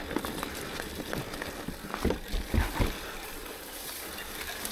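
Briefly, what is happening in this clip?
Orbea Rallon mountain bike riding a rough trail: tyres rolling over dirt and stones, with rattling and sharp knocks from the bike over bumps.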